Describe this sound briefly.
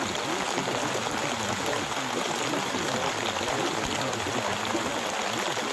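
Recorded rain falling steadily: an even, unbroken hiss of water noise.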